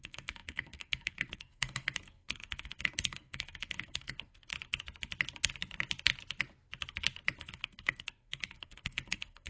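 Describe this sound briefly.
Steady fast typing on a FreeBird TKL mechanical keyboard, top-mounted with a POM plate and PBT keycaps, fitted with lubed and filmed Gateron Ink Black V2 linear switches. The keystrokes run as a dense, continuous clatter broken by a few brief pauses.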